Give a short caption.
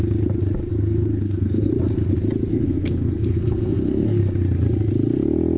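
Apollo RFZ Open 125cc pit bike's single-cylinder four-stroke engine running under the rider while it is ridden along a rough trail.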